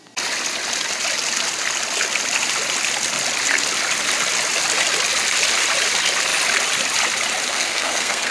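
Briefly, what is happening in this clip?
Running water splashing and trickling steadily.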